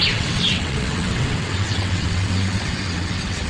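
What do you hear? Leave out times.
Outdoor street ambience.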